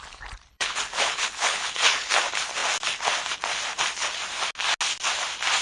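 Bristle brush scrubbing through soapy lather: a dense, scratchy run of quick strokes that starts about a second in, after a fainter soft sound.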